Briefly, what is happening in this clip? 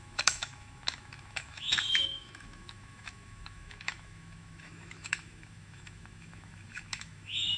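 Scattered small clicks and snaps of a GX-40R Godmars toy robot's metal joints and plastic parts as it is unfolded by hand.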